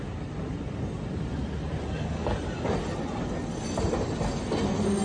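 Nagasaki streetcar passing close by: a continuous low rumble and clatter of its steel wheels on the street rails, with several sharp clicks in the second half and a short high tone near the end.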